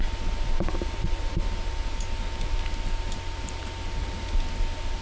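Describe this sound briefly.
Computer mouse clicks, light and scattered.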